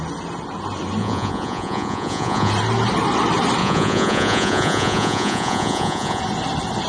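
Truck engine and tyres passing close by on a muddy dirt road, growing louder as it approaches, loudest about three and a half to four and a half seconds in, then easing off a little.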